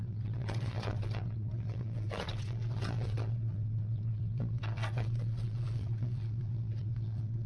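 A steady low engine hum, with bursts of rustling and a few knocks from bags and gear being handled in a pickup truck bed under its open camper shell.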